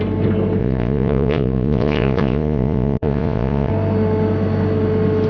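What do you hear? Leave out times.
Hyundai HX85A excavator running steadily with a constant engine hum.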